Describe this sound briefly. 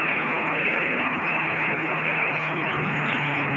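Personal watercraft engine running at speed under a heavy rush of water spray and wind. The engine note holds steady.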